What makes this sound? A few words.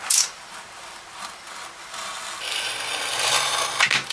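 sandpaper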